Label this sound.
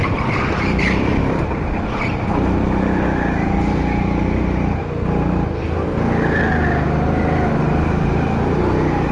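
go-kart engine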